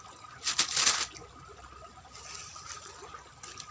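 Small river's water trickling softly, with a brief louder rush of noise about a second in and a faint steady tone underneath.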